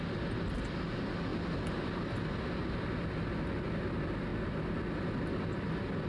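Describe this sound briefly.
Car interior noise on the move: a steady loud rumble of road and engine.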